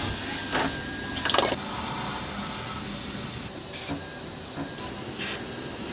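Tornos Swiss-type CNC lathe turning a brass part: a steady machine hiss and whir, broken by a few short sharp clicks and rattles. The loudest of these comes about a second in.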